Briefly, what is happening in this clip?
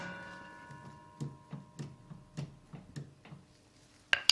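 Hammer striking the steel steering-arm clamp to drive it down onto the top of a Countax C300 lawn tractor's stub axle, metal on metal with a ringing note.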